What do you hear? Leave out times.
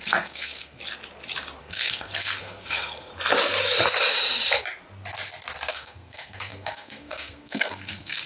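A plastic packet of seaweed rustling in bursts over a rice bowl.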